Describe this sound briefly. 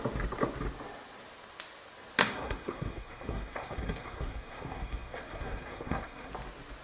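Cheese being grated by hand on a grater: a run of repeated rasping strokes.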